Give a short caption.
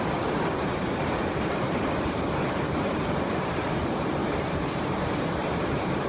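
Subway train running between stations, heard from inside the car with the doors shut: a steady, loud running noise from the wheels and running gear.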